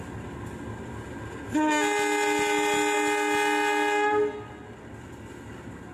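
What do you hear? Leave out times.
Diesel locomotive of a passenger train running at a station as it departs.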